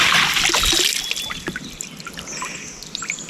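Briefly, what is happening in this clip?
A landing net being pushed and dragged through lily pads and weeds beside a kayak.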